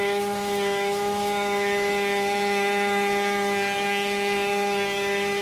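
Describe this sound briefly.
UNICO TT milling machine's spindle running at speed with a steady, high machine whine as it cuts closed-cell foam.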